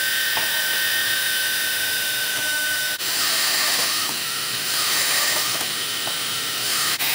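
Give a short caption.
Drill press motor running with a steady whine and a few faint clicks.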